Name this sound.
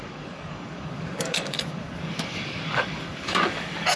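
spoon stirring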